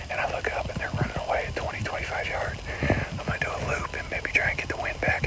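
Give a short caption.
A man whispering steadily in a low voice, too quietly for the words to come through.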